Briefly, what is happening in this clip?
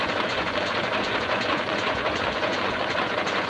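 Tractor engine running steadily at idle, driving the vacuum pump for a mobile milking machine, with a fast, even ticking over the engine's drone.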